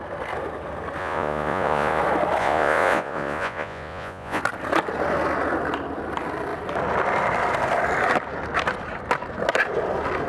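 Skateboard wheels rolling over stone paving tiles, a steady rolling rumble broken by several sharp clacks from the board and wheels.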